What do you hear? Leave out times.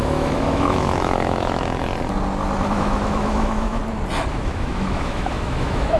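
BMW G310 GS single-cylinder motorcycle engine pulling away and accelerating along the road, its pitch rising and falling through the gears, under a steady rumble of wind and road noise.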